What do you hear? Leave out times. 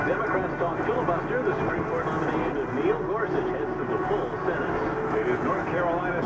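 A radio voice talking continuously, heard over the steady engine and road rumble inside a truck cab.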